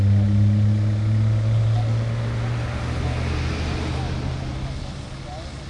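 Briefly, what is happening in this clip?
Roadside traffic: engines running and vehicles passing on a wet road.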